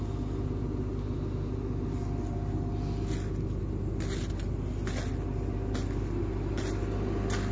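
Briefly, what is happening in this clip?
Diesel truck engine, the Peterbilt 348's Paccar PX-8 inline six, idling steadily.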